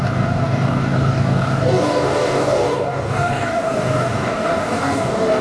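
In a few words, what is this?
train horn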